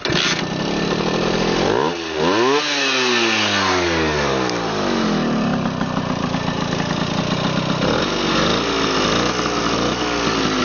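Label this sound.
moped engine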